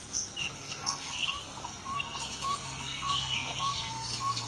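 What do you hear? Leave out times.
Mixed flock of birds calling in a fruiting fig tree: many short chirps and twitters.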